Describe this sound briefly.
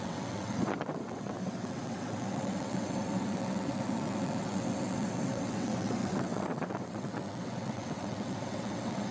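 Evektor SportStar light aircraft's piston engine and propeller droning steadily, heard from inside the cockpit, with a steady low hum under the rush of noise.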